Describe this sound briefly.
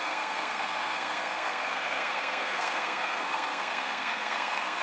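Excavator's diesel engine running steadily.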